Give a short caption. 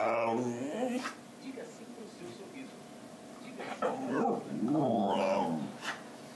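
Whippet 'talking'.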